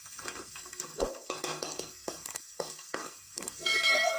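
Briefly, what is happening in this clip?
Onion, tomato and green chilli frying in oil in a metal kadai, sizzling steadily while a spoon stirs and scrapes them round the pan.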